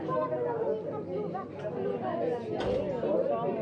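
Indistinct chatter of several people talking at once, with a single sharp knock about three seconds in.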